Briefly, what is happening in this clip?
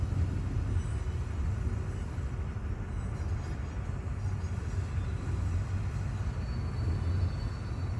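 A train's cars rolling past on the rails with a steady low rumble throughout.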